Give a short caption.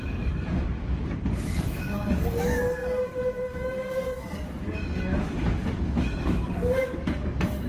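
Steam whistle of the Detroit & Lima Northern No. 7 locomotive, heard from the car just behind it.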